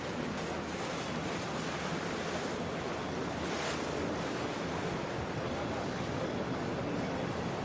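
Steady wash of water and wind noise on the microphone, with boat engines running underneath; a brief hiss rises about three and a half seconds in.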